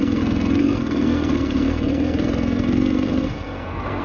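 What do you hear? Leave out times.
Beta enduro dirt bike engine running as it is ridden along a gravel dirt road, its note rising and falling with the throttle, with a steady rush of wind and tyre noise over it.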